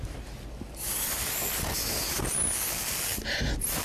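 Small pocket spray gun, blown by mouth, hissing as it sprays a fine mist of red liquid. The hiss starts about a second in, stops briefly a little past three seconds, and then starts again.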